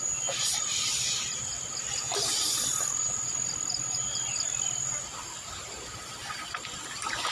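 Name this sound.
insect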